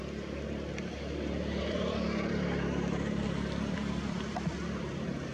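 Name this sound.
engine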